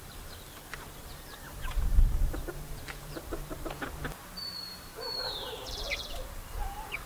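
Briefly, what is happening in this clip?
Free-ranging chickens clucking.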